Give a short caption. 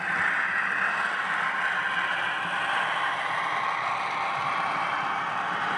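OO gauge model train running along the track: a loud, steady whirr and rattle of motor and wheels on rail.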